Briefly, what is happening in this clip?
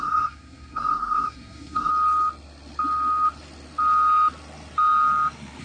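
Caterpillar motor grader reversing.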